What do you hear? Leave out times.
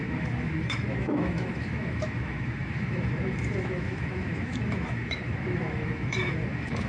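Metal fork clinking and scraping against a ceramic plate while eating noodles. A few sharp clinks stand out over a steady low room hum.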